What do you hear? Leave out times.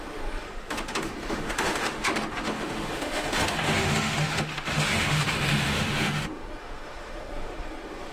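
Farm loader tractor's diesel engine running as the tractor drives about clearing snow with its bucket.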